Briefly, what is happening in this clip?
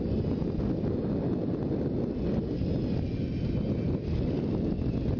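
A boat engine runs under loud, dense low rumble and wind noise on the microphone.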